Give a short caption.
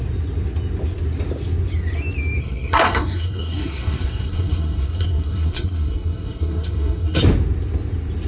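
Clanks of a hand tool and wheel parts against a steel mower deck.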